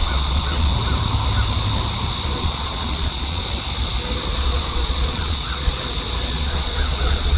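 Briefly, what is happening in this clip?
Field ambience: a steady high insect chorus under a low wind rumble on the microphone.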